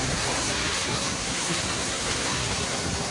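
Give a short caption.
Small waves lapping on a sandy beach, with wind buffeting the microphone in an uneven low rumble.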